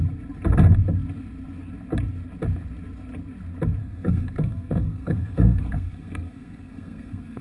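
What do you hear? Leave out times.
Sailing yacht heeled under sail through choppy water: a steady low rumble of wind on the microphone and water rushing along the hull.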